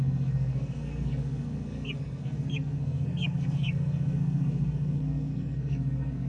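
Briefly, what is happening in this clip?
Young chickens giving many short, high peeps while they feed, over a steady low mechanical hum that is the loudest sound throughout.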